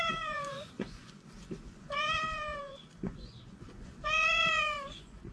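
Tabby cat meowing three times, about two seconds apart; each meow is a drawn-out call of nearly a second that falls slightly in pitch.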